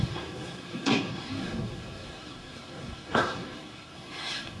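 Two sharp clinks from ceremonial vessels and utensils being handled, a little over two seconds apart, the second the loudest with a short ring. A faint rustle follows near the end.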